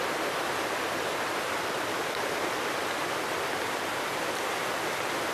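Vipava river water pouring over a low stone weir: a steady, even rushing.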